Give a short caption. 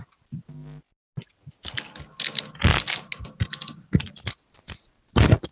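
Irregular clicks, taps and knocks of handling noise over a video-call line, with dead silence between them.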